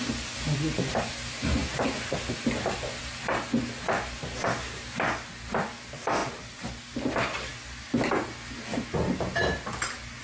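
Beef stir-frying in a wok with a low sizzle, a wooden spatula scraping and knocking against the pan. A run of sharp knocks comes about two a second through the middle, with a few more later.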